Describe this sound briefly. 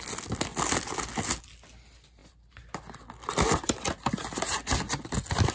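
Sealed trading-card packs and their cardboard blaster box being handled and opened: crinkling of the plastic pack wrappers and tearing, in irregular bursts with short pauses.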